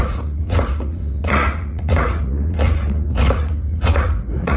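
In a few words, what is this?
knife chopping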